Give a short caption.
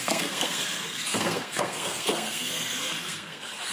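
Radio-controlled monster trucks at full throttle: motors whining up and down in pitch, tyres scrubbing on concrete, with several sharp thumps as the trucks jump ramps and land.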